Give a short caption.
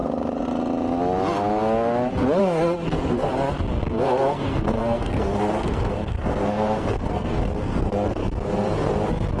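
KTM supermoto motorcycle engine revving up and down with rising and falling pitch as the bike pulls away and lifts its front wheel.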